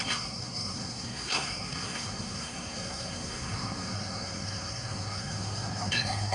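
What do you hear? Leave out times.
Crickets chirring steadily.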